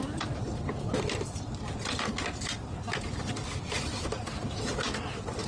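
Irregular clicks and taps of a small cardboard toy box being opened and handled, over the steady low rumble of a moving train.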